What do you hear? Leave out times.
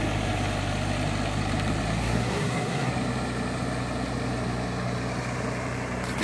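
Tractor's diesel engine running steadily as it tows a tiller through a flooded rice paddy.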